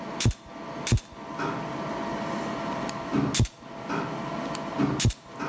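Vascular laser handpiece firing pulses onto the skin of a leg to treat spider veins. Each pulse is a sharp click, five in all: three about two-thirds of a second apart, then two more further apart. Under them runs a steady background hum.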